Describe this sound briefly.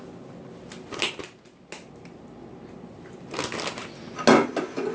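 Plastic bags rustling and crinkling while ravioli are handled and set one by one onto sauce in glass baking dishes, with scattered light knocks and taps.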